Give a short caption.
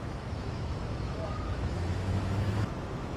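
Road traffic noise from cars crawling and idling in a busy lane.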